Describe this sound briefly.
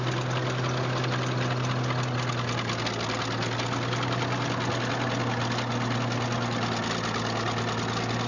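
Crawler bulldozer's engine running steadily with a loud, low hum as the machine drives over a car.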